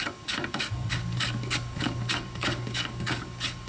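Steel mag plug being threaded by hand into a Kel-Tec KSG shotgun's magazine tube against the tube spring. The threads give a run of small metallic clicks, about three or four a second.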